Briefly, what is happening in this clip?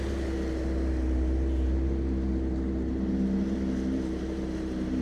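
Small boat's outboard motor running at speed with wind buffeting the microphone.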